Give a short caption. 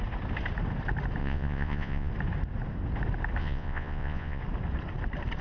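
Steady wind rushing over the microphone of a camera on a mountain bike riding fast down a dirt trail, mixed with the low rumble of tyres on dirt and a few brief rattles over bumps.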